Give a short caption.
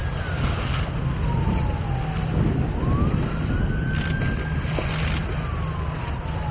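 A siren wailing in slow cycles.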